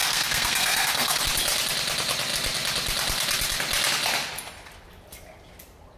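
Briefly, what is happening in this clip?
Airsoft gun firing on full auto: a rapid, continuous stream of shots in three bursts.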